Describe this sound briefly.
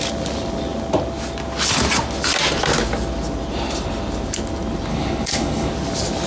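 Hands handling packaging and a small white USB power adapter.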